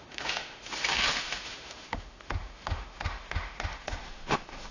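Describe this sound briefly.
A bushcraft knife is batoned down through a stick of wood on a stump.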